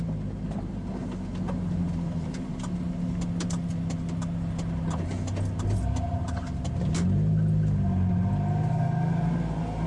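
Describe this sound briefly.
Lotus Elise 111R's 1.8-litre Toyota four-cylinder engine heard from inside the cabin.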